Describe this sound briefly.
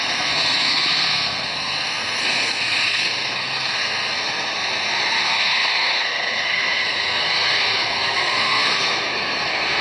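A procession of motorcycles riding slowly past one after another, engines running and revving, the sound swelling and fading as each bike passes.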